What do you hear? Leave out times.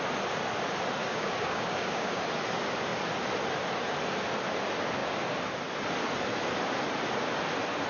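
Rushing roar of the Kiutaköngäs rapids on the Oulanka River.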